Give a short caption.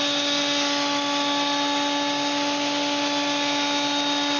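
Benchtop thickness planer running with a steady hum as wooden planks feed through its cutterhead, with dust extraction pulling chips through its hose.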